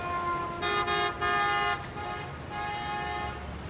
New Howrah Bridge Approach Rd, Gulmohar Railway Quarters, Mali Panchghara, Howrah, West Bengal, Inde - Howra Bridge - Ambiance
Howrah Bridge
Ambiance sur le pont